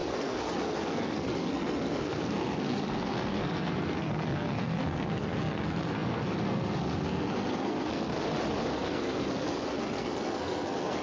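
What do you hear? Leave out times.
Onboard sound of an Aprilia sportbike at speed: a steady, loud rush of wind over the microphone, with the engine running underneath and its pitch faintly rising and falling with the revs.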